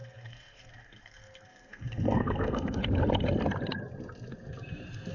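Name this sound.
water bubbling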